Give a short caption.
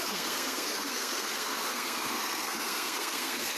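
Mountain stream running steadily, a constant rush of flowing water.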